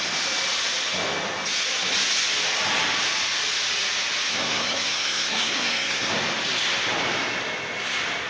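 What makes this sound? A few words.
spray paint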